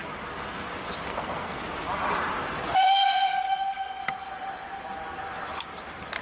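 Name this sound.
steam whistle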